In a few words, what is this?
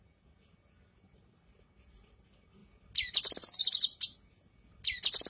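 leafbird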